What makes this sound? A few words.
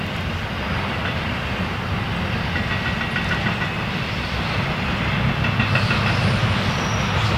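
train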